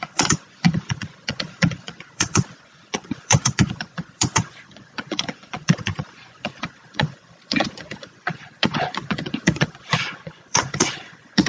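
Typing on a computer keyboard: irregular runs of key clicks with brief pauses between them.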